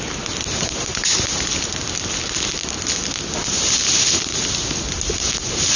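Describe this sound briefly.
Small fire of dry twigs and leaves crackling with many sharp pops.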